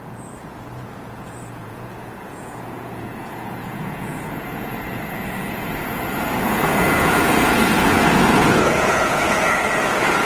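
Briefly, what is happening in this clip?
London Northwestern Railway Class 350 Desiro electric multiple unit running through the station.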